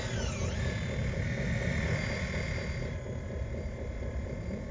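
Hydraulic drive of a radio-controlled model Caterpillar excavator whining as it swings and lowers the boom and bucket, the pitch dipping briefly and recovering about half a second in. The higher whine drops away about three seconds in, leaving a low rumble.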